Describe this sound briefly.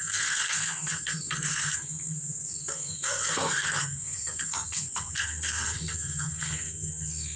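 Kittens batting a plastic cup lid and a paper cup about on a tiled floor.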